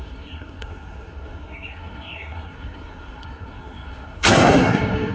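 A single .44 Magnum revolver shot about four seconds in, sudden and loud, its report dying away over about a second. Before it, only a low outdoor background.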